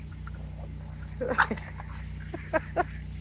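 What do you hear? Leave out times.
Boston terrier puppies at rough play, giving a few short dog vocalisations.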